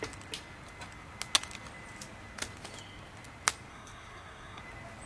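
Irregular sharp snaps and crackles of dry leaf litter and twigs under a person's footsteps, the loudest snaps about one and a half and three and a half seconds in.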